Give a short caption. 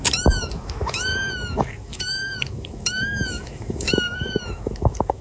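Newborn puppy squeaking repeatedly while being fed milk from a dropper: about a dozen short, high squeals, each rising and falling.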